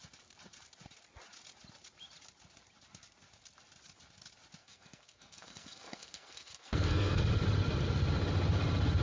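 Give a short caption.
Hoofbeats of a ridden Friesian horse.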